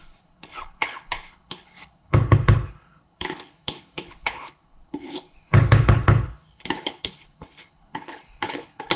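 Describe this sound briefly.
Metal spoon scraping thick Greek yogurt out of a plastic tub and clicking against its sides, with several clusters of rapid, heavier knocks as the spoon is tapped against the plastic containers.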